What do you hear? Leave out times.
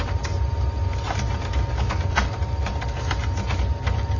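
Typing on a computer keyboard: irregular key clicks, over a low steady hum.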